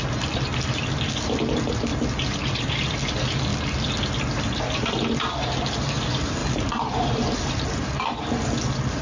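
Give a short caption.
Pumpkin slices bubbling in hot oil in an iron wok over a gas wok burner: a steady sizzling rush.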